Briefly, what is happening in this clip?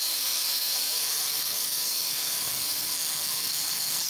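Angle grinder with an abrasive cut-off disc cutting through a rusted steel circular saw blade.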